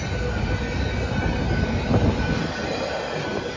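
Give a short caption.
Empty intermodal cars of a passing BNSF freight train rolling by on the main line: a steady rumble and wheel clatter on the rails.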